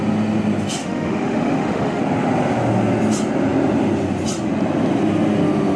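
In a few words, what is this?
truck engine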